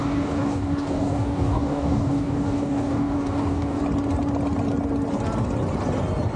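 Roller coaster train climbing its chain lift hill: a steady mechanical hum over rumbling noise. The hum stops about five and a half seconds in as the train reaches the top of the lift.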